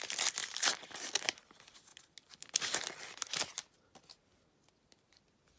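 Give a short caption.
A plastic Topps Match Attax trading-card pack being torn open by hand.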